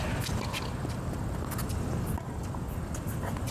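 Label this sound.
tennis ball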